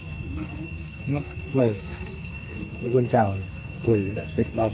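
Steady high-pitched insect drone throughout. From about one and a half seconds in, a voice gives several short calls, each falling steeply in pitch; these are the loudest sounds.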